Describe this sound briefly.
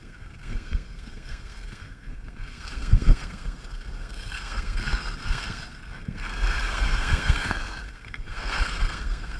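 Skis sliding and scraping over a groomed snow piste.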